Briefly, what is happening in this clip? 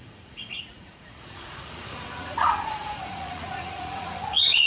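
Bird calls: faint high chirps.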